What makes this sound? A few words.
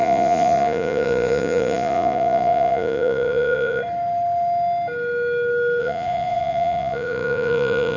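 level crossing alarm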